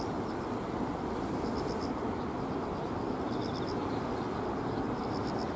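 Steady outdoor background of distant road traffic, with faint high chirps now and then. Near the end a bird starts calling in short arched notes, about two a second.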